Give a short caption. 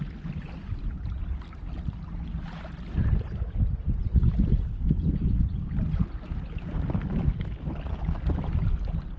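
Wind buffeting an action camera's microphone in an uneven, gusting low rumble, with small waves lapping at a shingle shore.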